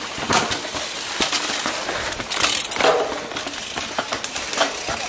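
Leaves and twigs rustling and crackling close to the microphone, with scattered sharp crackles; the noise cuts off abruptly near the end.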